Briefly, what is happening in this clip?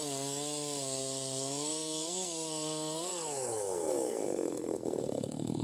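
Freshly built, ported Farmertec MS660 two-stroke chainsaw with a 54 mm bore, on its first break-in cuts, running at high revs through a log.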